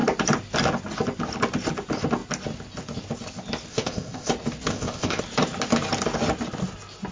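Rapid, irregular clicking and rattling of a rotary hammer's side handle being fitted onto the front collar and twisted tight by hand, fading out near the end.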